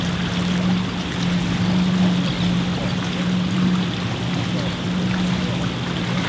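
Water sloshing and lapping around the pier pilings, a steady wash of noise with a constant low hum underneath.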